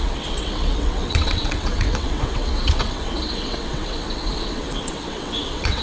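Computer keyboard being typed on in short scattered bursts of keystrokes, a cluster about a second in and single clicks later, over a faint hum.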